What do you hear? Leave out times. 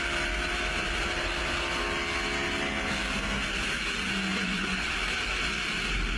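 Sport bike engine heard from on board with heavy wind rush over the microphone. Its pitch climbs and drops again and again as the rider accelerates and eases off through the bends.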